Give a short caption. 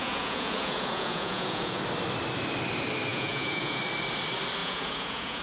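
Antonov An-124's four Progress D-18T turbofans passing low overhead on landing approach.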